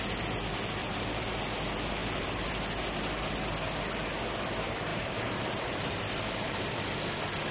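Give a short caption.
Steady, dense machine noise from coil nail production machines running in a workshop.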